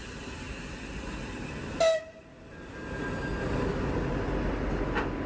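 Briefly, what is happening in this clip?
TEP70BS diesel-electric locomotive hauling a passenger train, its engine rumble growing louder as it approaches and passes.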